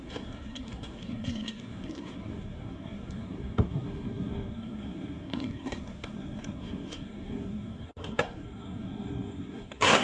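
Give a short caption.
A string of sharp kitchen knocks and clicks.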